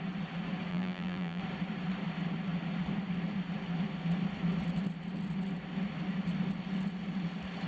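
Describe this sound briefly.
Steady riding noise of a road bicycle in a racing bunch, heard through a handlebar-mounted camera.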